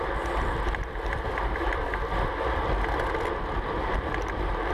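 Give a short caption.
Steady wind rush and road noise on a road bike's handlebar-mounted GoPro, riding at about 40 to 50 km/h.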